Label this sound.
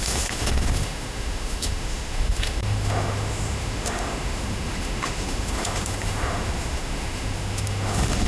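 foraging animals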